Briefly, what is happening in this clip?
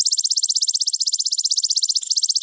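Belalang raja insect (king grasshopper) giving a continuous, very rapid, dense high-pitched buzzing trill.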